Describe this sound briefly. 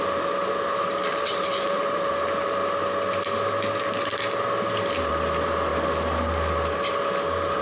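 Scattered small clicks and clinks of tools and phone parts being handled on a repair bench, over a steady high whine.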